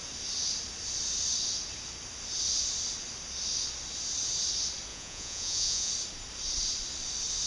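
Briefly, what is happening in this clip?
Insects calling.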